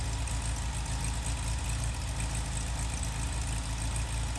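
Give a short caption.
Freshly rebuilt 36 horsepower Volkswagen Beetle air-cooled flat-four engine idling steadily on its test run.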